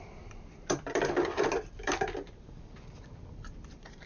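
Spools of fishing line and wire being rummaged through and picked up off a desk. There is a cluster of sharp knocks and rattles about a second in, lasting a second and a half, then only a few faint handling ticks.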